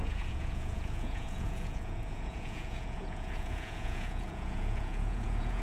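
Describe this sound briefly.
Diesel engine of a state-transport bus running as the bus backs out of the depot, a steady low rumble.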